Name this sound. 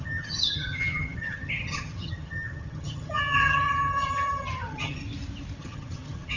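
cat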